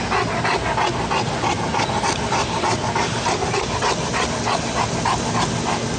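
Cane Corso panting close by, quick and even at about three to four breaths a second: a big dog overheated in hot weather.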